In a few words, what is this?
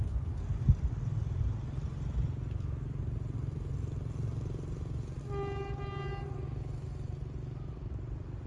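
train horn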